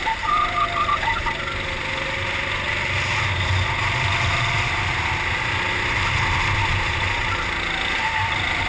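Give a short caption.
Racing kart engine heard from a camera mounted on the kart, its pitch rising and falling with the throttle through corners and straights.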